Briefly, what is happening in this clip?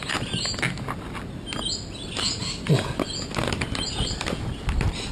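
Thick foil paydirt pouch crinkling and rustling as it is handled, cut open and pulled apart, with scattered small clicks and taps.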